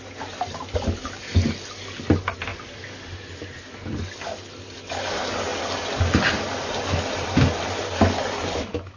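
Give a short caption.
Tap water running into a bowl in a kitchen sink while brown crab pieces are rinsed and scrubbed with a brush, with occasional knocks of shell against the bowl.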